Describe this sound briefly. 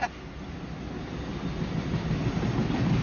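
Loaded autorack freight train rolling past, heard from inside a car.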